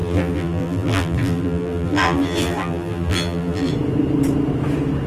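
Scattered metallic clinks and taps of tools and metal parts being handled, the sharpest about one and a half seconds in, over a steady low machine hum.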